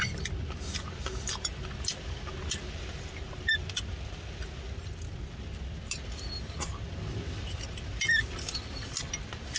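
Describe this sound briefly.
Metal spoon clinking and scraping against a food container while eating: about a dozen sharp, irregular clinks.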